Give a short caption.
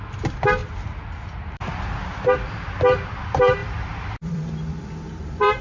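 Horns of several Toyota cars and trucks, one after another, each tapped briefly: a series of short single and double toots.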